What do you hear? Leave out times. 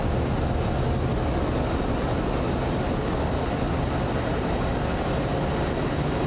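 Loud, steady din of a ship's engine room with its machinery running: a deep low rumble under a constant hiss, with a few faint steady tones above it.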